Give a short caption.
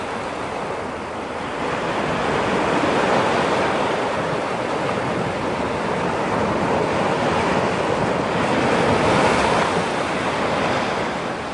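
Ocean surf.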